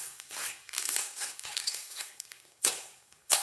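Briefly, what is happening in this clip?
Glossy slime squeezed and pressed between hands: sticky crackling squelches broken by several sharp pops.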